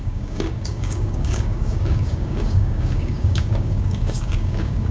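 Close-up mouth sounds of someone eating a taco salad with tortilla chips: chewing, with scattered crunches and smacks. A steady low rumble runs underneath.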